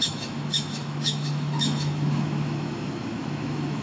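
A bird chirping: short, high chirps about twice a second through the first two seconds. A faint, steady low hum runs under it.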